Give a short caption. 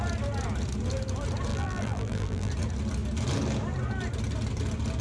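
Drag car engine idling with a steady low rumble under crowd chatter.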